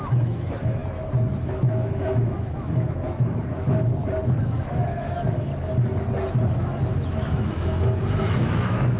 Calçadão de Londrina: Taikos e capoeira - Taikos e capoeira / Taikos and capoeira
Panorama sonoro: grupo com cerca de 20 pessoas realizava uma apresentação de capoeira nas proximidades da Praça Marechal Floriano Peixoto com instrumentos típicos como berimbaus, pandeiros e atabaque. Em outra quadra do Calçadão, próximo à Praça Gabriel Martins, diversos grupos de descendentes de japoneses apresentavam músicas tradicionais com instrumentos típicos, como taikos, em memória dos ataques nucleares sofridos pelo Japão no fim da Segunda Guerra Mundial.
Sound panorama: group with about 20 people performed a presentation of capoeira in the vicinity of the Marechal Floriano Peixoto Square with typical instruments such as berimbaus, tambourines and atabaque. in another block of the boardwalk, next to Gabriel Martins Square, several groups of descendants of japanese presented traditional songs with typical instruments, like taikos, in memory of the nuclear attacks suffered by Japan at the end of World War II.
- Centro, Londrina - PR, Brazil, 6 August, 10:15